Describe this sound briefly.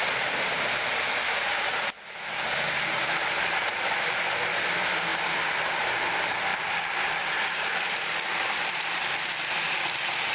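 Model train running along the track: a steady rolling and motor noise from wheels on the rails.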